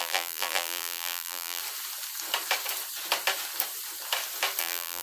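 Dough pieces deep-frying in hot oil in a steel kadhai: a faint hissing sizzle with many small sharp crackles and pops scattered throughout.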